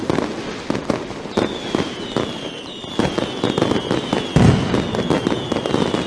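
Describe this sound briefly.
Mascletà firecrackers going off.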